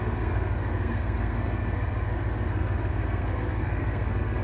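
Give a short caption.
Scania R143's 14-litre V8 diesel engine idling steadily.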